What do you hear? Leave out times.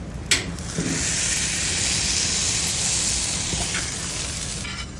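Potatoes sizzling on a hot flat-top griddle as they are pressed flat, a steady hiss broken by two short gaps.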